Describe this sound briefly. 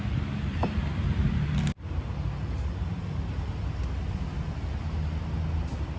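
A vehicle engine idling.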